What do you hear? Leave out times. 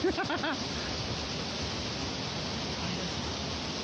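Steady, even rushing of a waterfall, unbroken throughout.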